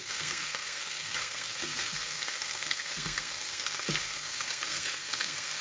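Kale and other vegetables stir-frying in hot oil in a pan: a steady sizzle, with the stirring utensil knocking and scraping against the pan a few times.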